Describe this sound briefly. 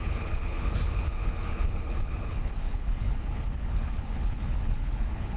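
Heavy military truck diesel engines running with a steady low rumble.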